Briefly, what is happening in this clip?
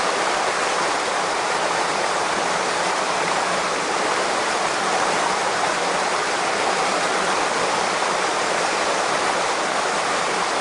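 Shallow stream flowing over rocks: a steady, even sound of running water.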